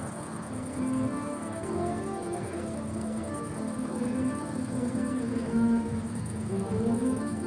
SBG, Cami de Rocanegre - Casal Cultural, exterior
Dentro del Casal se celebra esta noche un espectáculo que también llega a escucharse afuera, mezclándose con el ambiente nocturno del campo y el tráfico distante en la carretera.